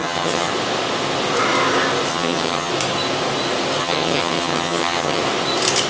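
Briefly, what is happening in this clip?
Steady mechanical hum of fan or ventilation noise, with a few faint, scattered clicks.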